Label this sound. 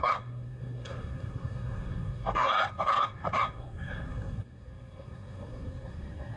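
chicken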